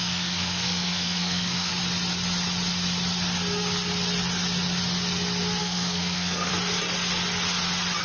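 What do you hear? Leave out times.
Eggplant pieces sizzling steadily as they are stir-fried in an aluminium kadai, with a low steady hum underneath.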